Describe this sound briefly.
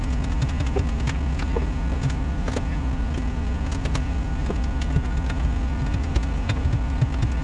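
Long-handled ice scraper prying and scraping bark off a hemlock log.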